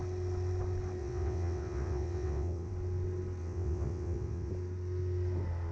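Small outboard motor driving an inflatable boat at a steady, even pitch, with water rushing along the hull. Near the end the engine throttles back and its pitch drops away.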